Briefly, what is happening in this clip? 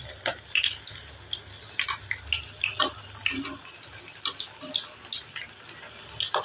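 Chana dal patties shallow-frying in hot oil in a pan.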